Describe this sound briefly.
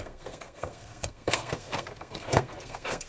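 Scattered rustles and light clicks of plastic model-kit sprues and parts being handled and sorted on a workbench.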